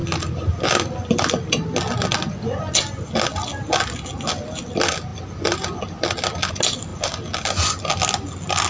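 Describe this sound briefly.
Close-up crunchy chewing of dry roasted rice: a dense run of sharp crackles and crunches.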